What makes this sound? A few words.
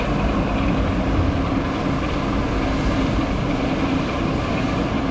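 tugboat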